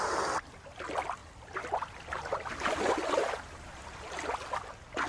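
Creek water rushing over rocks, cut off suddenly under half a second in. Then fainter, uneven splashing and sloshing of water in a large show pool, swelling with a big splash from a performing orca about three and a half to four and a half seconds in. The loud rushing of the creek returns right at the end.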